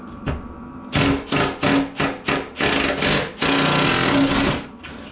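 Milwaukee M18 cordless impact driver hammering on a rusted door-hinge bracket bolt in a string of short bursts, then one longer run of about a second. The bolt is seized and snaps partway down rather than backing out.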